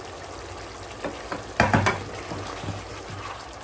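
Mutton and fresh fenugreek leaves frying in a red chilli masala in a kadai on high flame, a steady sizzle. A spatula scrapes through the pan a few times, loudest about two seconds in.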